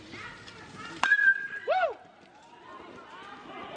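Youth baseball bat hitting a pitched ball: a sharp crack about a second in, followed by a short ringing ping. A brief rising-and-falling call follows right after it.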